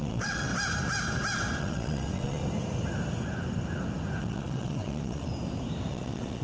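A crow cawing four times in quick succession, then four fainter caws a second or so later, over steady low background noise.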